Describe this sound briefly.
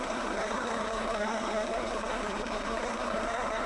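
A vehicle's engine running steadily, a constant drone with no change in speed.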